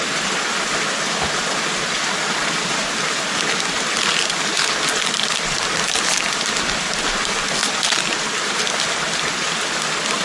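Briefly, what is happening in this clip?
A steady, even rushing noise.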